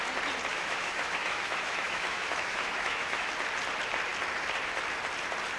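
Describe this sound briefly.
Audience applauding.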